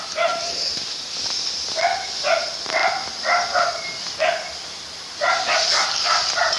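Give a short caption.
A dog barking in quick strings of short, fairly high yaps, in three runs with short pauses between.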